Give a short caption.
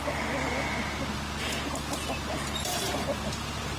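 Chickens clucking faintly.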